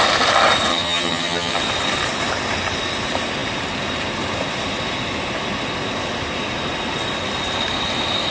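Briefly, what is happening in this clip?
A 2002 Dodge Stratus sedan rolling slowly past at low speed.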